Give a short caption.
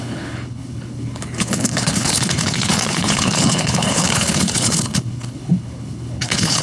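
Plastic toy train engine and flatbed wagon rattling along plastic toy track in several separate bursts of dense clicking, with quieter stretches between.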